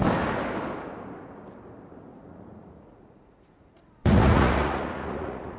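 Two aerial firework shells bursting overhead at close range: a bang about a third of half a second in and a louder one about four seconds later. Each bang is followed by a long echo that slowly dies away.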